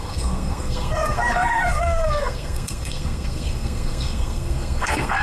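A rooster crowing once, about a second in, the call ending in a falling note. Two sharp clicks follow later, the louder near the end.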